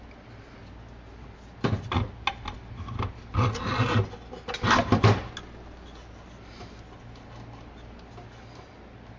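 Hard plastic scraping, rubbing and knocking as a battery is pushed into a plastic electrical enclosure by hand, lasting about three and a half seconds from one and a half seconds in. A steady low hum runs underneath.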